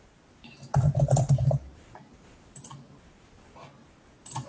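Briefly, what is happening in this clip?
Scattered computer mouse clicks.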